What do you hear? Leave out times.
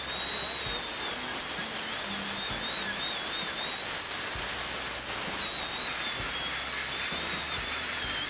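High-speed dental handpiece (air-turbine drill) grinding tooth enamel with a fine bur during a minimal veneer preparation: a high whine that wavers as the bur bites, over a steady hiss.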